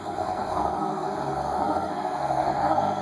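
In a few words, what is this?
bus engine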